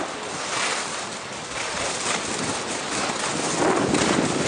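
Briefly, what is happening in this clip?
Wind rushing over an action camera's microphone during a fast ski descent, mixed with the hiss and scrape of skis on groomed snow; the rush swells and eases several times.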